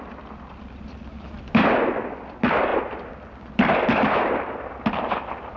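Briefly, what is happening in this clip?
Heavy, irregular gunfire from many guns: shots in quick runs that often overlap, so their echoing tails run together.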